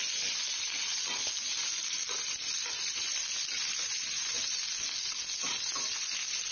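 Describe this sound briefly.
Sliced onions and cumin seeds sizzling steadily in hot oil in a non-stick frying pan, stirred with a spatula that scrapes the pan now and then.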